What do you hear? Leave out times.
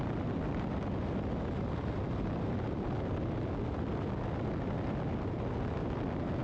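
Motorcycle cruising at a steady speed: a continuous rush of wind and road noise with the engine beneath, holding even throughout.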